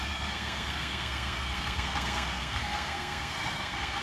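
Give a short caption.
Chainsaw running steadily, heard from far off.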